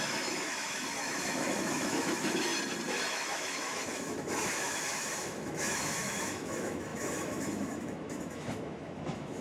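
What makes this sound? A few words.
electric train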